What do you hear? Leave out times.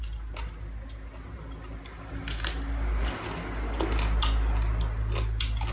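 Close-up crunching bites and chewing of crisp unripe green mango slices, many sharp crackling crunches over a wet chewing sound.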